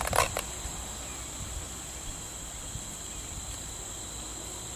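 Steady high-pitched drone of insects, with a brief crackle of a small cardboard box being handled about half a second in.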